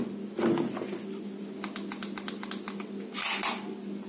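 Plastic toy pump-action shotgun being picked up and handled: light plastic knocks, a run of small rapid clicks, then a few sharper clicks near the end.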